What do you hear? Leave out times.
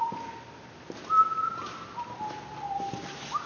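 A man whistling a tune.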